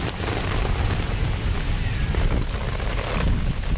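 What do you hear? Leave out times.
Hailstorm: hailstones pelting down on sand and hard surfaces in a dense, steady patter of many small impacts, over a low wind rumble on the microphone.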